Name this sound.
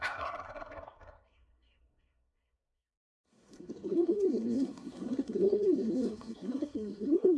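pigeon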